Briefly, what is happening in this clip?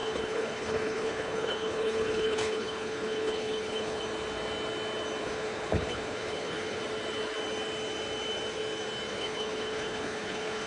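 Hoover FloorMate hard-floor washer running steadily over a wood floor: an even motor and suction hum with a constant whine, broken by a few short knocks.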